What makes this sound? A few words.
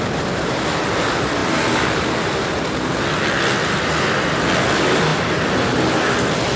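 dirt bike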